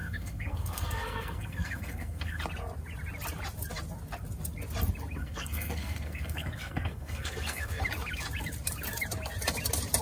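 Domestic coturnix quail giving short, soft calls, with more of them near the end, among the scratchy rustle of birds moving in dry straw and dirt, over a low steady hum.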